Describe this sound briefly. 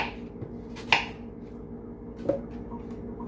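Kitchen knife cutting a green apple on a wooden cutting board: about fifteen sharp, short knocks at irregular intervals, over a steady low hum.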